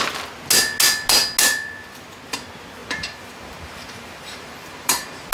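Ball-peen hammer striking a red-hot blade held on the edge of an anvil, each blow ringing: four quick blows about half a second in, a pause, then steady blows resume near the end. This is hot forging, drawing out the edge bevel of a letter opener made from a horseshoe.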